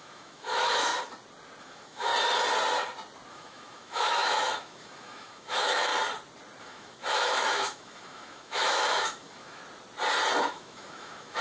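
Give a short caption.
A person breathing hard while blowing up a swimming cap by mouth through a tube.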